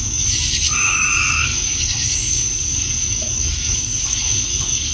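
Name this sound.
frog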